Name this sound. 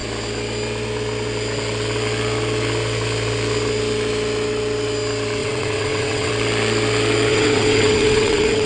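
RC helicopter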